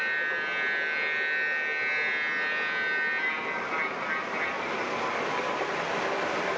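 MTH RailKing O-gauge model trains running past on the layout track. A high whine of several steady tones stops about three seconds in, leaving a steady rumble and clatter of wheels on the three-rail track.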